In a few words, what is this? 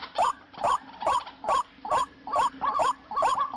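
waterhen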